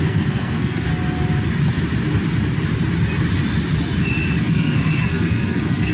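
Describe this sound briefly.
Freight train hauled by electric locomotives running slowly past: a steady rumble of wagon wheels on the track.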